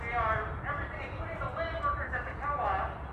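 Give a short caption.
Indistinct talking, with voices that cannot be made out, over a steady low rumble.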